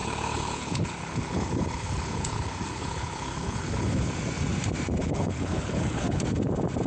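Motorcycle running along a road, heard from the back seat, with wind buffeting the microphone; the noise grows gradually louder.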